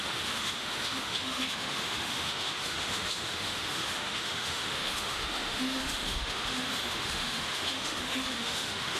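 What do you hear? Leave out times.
Steady rainfall on trees, lawn and garden: an even hiss of rain with many single drops ticking close by.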